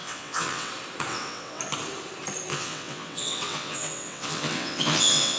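Basketball game in play: a ball bouncing on the court with repeated knocks, among many short, high-pitched sneaker squeaks on the floor.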